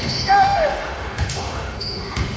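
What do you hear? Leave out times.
Basketball bouncing on a hardwood gym floor during play, with voices calling out over the game.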